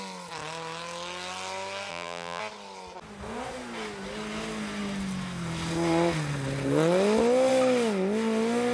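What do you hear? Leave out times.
Rally car engines revving hard on a special stage, the pitch climbing through each gear, dropping at the shifts and lifts, and swooping down and up again through corners.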